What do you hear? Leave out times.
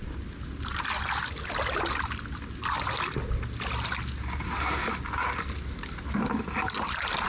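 Shallow muddy water sloshing and splashing around a person's legs as she wades knee-deep.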